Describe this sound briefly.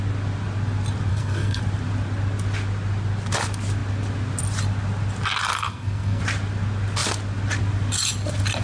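Rubbish and plastic tubs being cleared off a tiled kitchen floor: scattered clinks, knocks and scrapes at irregular intervals, over a steady low hum.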